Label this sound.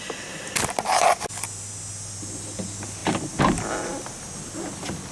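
car interior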